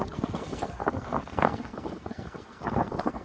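Wind buffeting a phone microphone in gusts, with indistinct voices mixed in.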